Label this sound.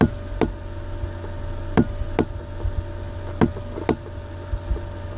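mouse click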